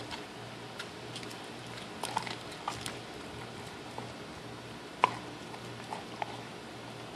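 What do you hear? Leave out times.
A dog chewing and gnawing a raw meaty bone, with irregular cracks and clicks of teeth on bone.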